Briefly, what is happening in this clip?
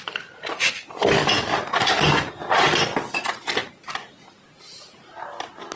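Irregular knocks, clicks and rustles of a wooden hanging hay rack and the wire bars of a guinea pig cage being handled.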